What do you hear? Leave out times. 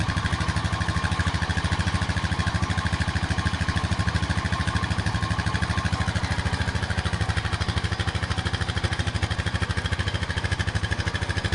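Honda Foreman 520 ATV's single-cylinder 518 cc engine idling steadily.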